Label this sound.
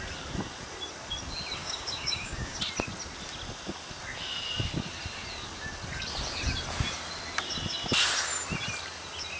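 songbird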